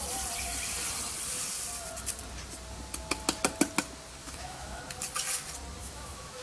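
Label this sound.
pouring sugar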